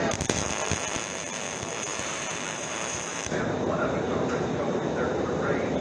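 MIG welding arc crackling steadily for about three seconds as a bead is laid, then stopping.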